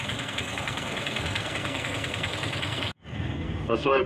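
A small engine or motor running steadily with a fast, even buzz, cutting off suddenly about three seconds in.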